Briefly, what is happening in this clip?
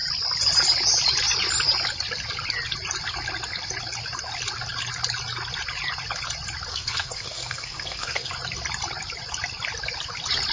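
Brook water trickling and running over a beaver dam.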